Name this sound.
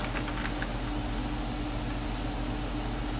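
packaging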